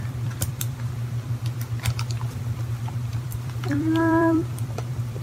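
Small scattered clicks and taps of cardboard blind boxes being worked open by hand, flaps and tabs pried and peeled carefully, over a low steady hum.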